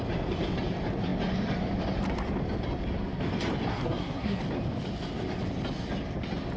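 Freight train rolling past: the hopper cars' wheels clicking and clanking over the rail joints, over the steady rumble of the diesel locomotives hauling them.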